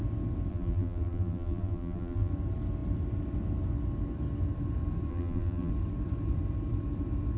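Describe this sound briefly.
Boeing 737-700's CFM56-7B turbofan engines, heard from the cabin over the wing, spooling up to takeoff thrust.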